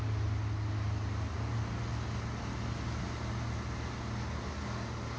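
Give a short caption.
Outboard motor running a boat at speed, with the rush of water and wind over it.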